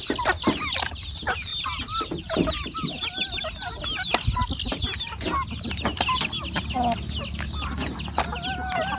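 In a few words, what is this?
chicken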